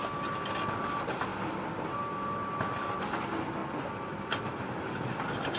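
HP Laser MFP 138fnw laser multifunction printer running a copy job, its automatic document feeder pulling the sheet through. There is a steady mechanical whir, a thin whine that sounds twice for about a second each, and a sharp click about four and a half seconds in.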